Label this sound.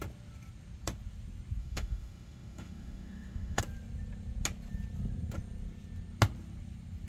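tapping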